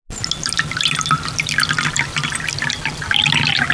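Water drops falling into water: many separate plinks and drips, irregular and closely spaced, beginning about a third of a second in.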